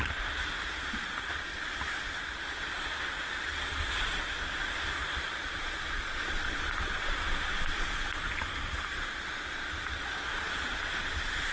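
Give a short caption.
Rushing whitewater of a river rapid heard from a kayak running it: a steady wash.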